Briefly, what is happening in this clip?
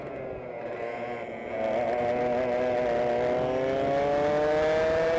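Vintage direct-drive racing kart's two-stroke engine heard onboard at full throttle, its pitch climbing steadily along a straight.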